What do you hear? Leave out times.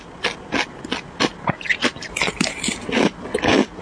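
Shaved ice crunching between the teeth as mouthfuls of matcha shaved ice are chewed.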